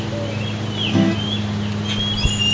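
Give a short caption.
Bone whistle blown: a few short high chirps.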